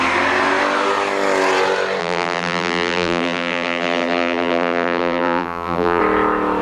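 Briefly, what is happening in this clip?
Car engine under hard acceleration, its pitch climbing steadily.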